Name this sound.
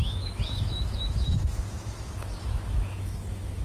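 sheep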